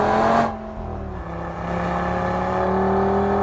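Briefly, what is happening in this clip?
Audi TT RS turbocharged 2.5-litre five-cylinder engine under way, running steadily.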